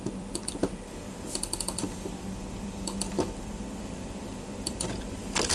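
Computer keyboard and mouse clicks at a desk: scattered single clicks, a quick run of several about a second in, and a louder double clack near the end.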